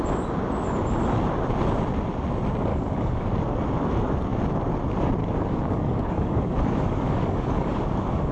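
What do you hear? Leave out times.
Steady, loud rumble of vehicle noise with no breaks or distinct events.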